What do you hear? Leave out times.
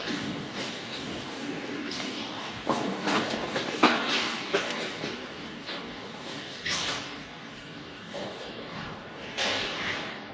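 Footsteps scuffing and crunching over a debris-strewn floor, with irregular knocks and thumps.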